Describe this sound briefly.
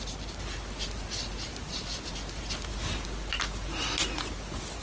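Alcohol marker nib rubbing faintly on card stock while colouring and blending, with a few sharp clicks.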